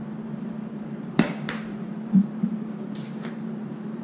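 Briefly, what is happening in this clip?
Spice bottles being handled while fish fillets are seasoned, with short clicks and knocks as bottles are picked up, opened and set down on the countertop.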